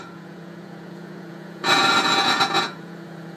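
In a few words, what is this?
microwave oven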